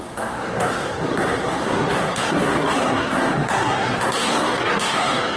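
Table tennis ball being struck back and forth in a fast doubles rally: sharp pings from bats and bounces on the table, about two a second, with players' feet moving on the wooden floor.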